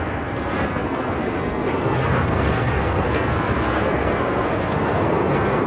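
Jet engine noise of BAE Hawk jets flying over in formation: a steady rushing that grows a little louder about two seconds in.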